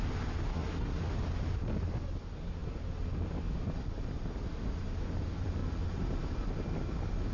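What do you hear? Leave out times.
Steady rush of wind and turboprop engine noise through the open jump door of a skydiving plane in flight, with a low drone under a loud hiss of air buffeting the microphone.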